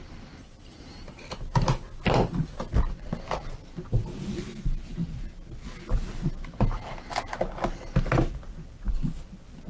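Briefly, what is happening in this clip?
Clear plastic shrink wrap being torn and crumpled off a cardboard hobby box of trading cards.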